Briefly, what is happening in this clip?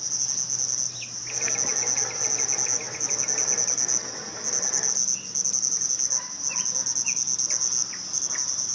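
Insects chirping in a steady high-pitched stream of rapid pulses that come in trains with short gaps, with a few short bird chirps.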